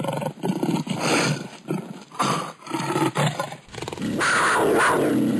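A big cat's growls and snarls in short bursts, then one long roar of about two seconds that cuts off suddenly near the end.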